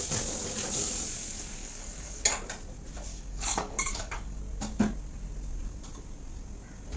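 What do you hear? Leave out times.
Dishes, bowls and utensils clinking and knocking at a kitchen counter and sink in scattered, irregular strikes.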